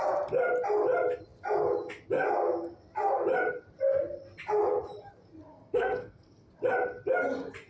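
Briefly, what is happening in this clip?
Dogs in a shelter kennel barking over and over in quick runs.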